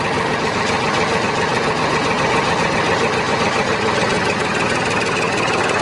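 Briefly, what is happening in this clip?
Engine running steadily, with an even, rough rumble that does not change.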